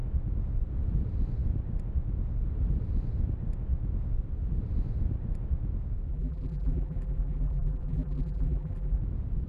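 Wind buffeting an outdoor camera microphone on an open beach: a loud, steady, rough low rumble with no break.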